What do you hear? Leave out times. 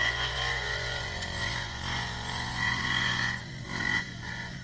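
Dirt bike engine revving up and down on a steep, rutted gully climb, its pitch rising and falling unevenly.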